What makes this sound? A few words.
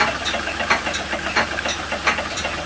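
Stirling engine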